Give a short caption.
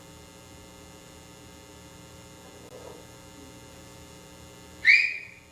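Steady electrical mains hum in the recording.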